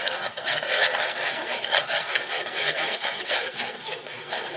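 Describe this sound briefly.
The nozzle of a squeeze glue bottle rubbing and scraping along the edge of embossed paper as glue is laid on: a quiet, continuous scratchy rustle with small ticks.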